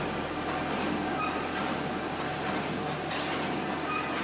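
Jam-center dog treat extruder running steadily, pushing out a continuous rope of product: a constant mechanical drone with a thin, steady high whine.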